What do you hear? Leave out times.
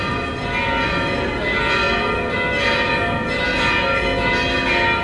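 Church bells ringing: several bells struck again and again in quick succession, their tones overlapping and ringing on between strikes.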